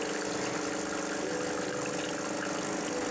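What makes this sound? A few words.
espresso machine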